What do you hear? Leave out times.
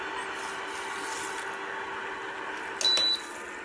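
A steady low hum over a background hiss.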